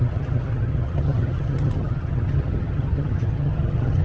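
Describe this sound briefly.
Outdoor city ambience: a steady low rumble of distant traffic.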